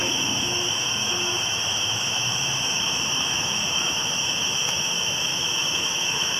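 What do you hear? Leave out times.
Steady outdoor night chorus of insects such as crickets, a continuous high trilling hum.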